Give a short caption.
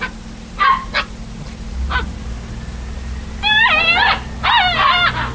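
Basset hound puppy yipping and whining in play: a string of short high yips.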